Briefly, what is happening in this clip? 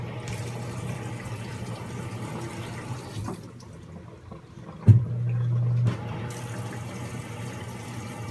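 Haier top-load washing machine agitating the wash in a repeating cycle.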